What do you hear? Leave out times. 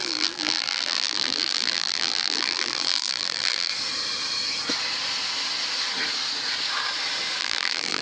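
Automatic car wash equipment running with a steady, loud hiss, heard from inside the car's cabin.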